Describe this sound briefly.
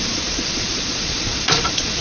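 Steady rush of water pouring through a spillway.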